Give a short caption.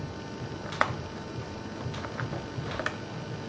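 A long-haired guinea pig gnawing at a lump of hard food, giving about ten faint, sharp clicks at irregular intervals.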